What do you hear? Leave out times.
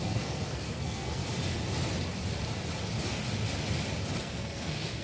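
Inside a moving 71-605A (KTM-5) tram car: the steady running noise of wheels on rails and running gear, with irregular clacks and rattles running through it.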